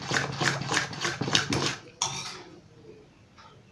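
Steel spoon beating thin jalebi batter in a stainless steel bowl, scraping the bowl in quick, even strokes about four a second to whip it fluffy. The strokes stop about two seconds in, with one last scrape after, then only faint clicks.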